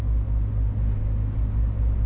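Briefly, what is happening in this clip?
Truck's diesel engine running steadily while driving, a continuous low drone heard from inside the cab.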